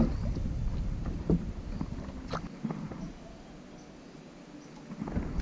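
A small silver croaker (curvina) splashing at the water's surface as it is released from the boat, then low wind rumble on the microphone and faint water noise with a few light clicks, one sharper near the end.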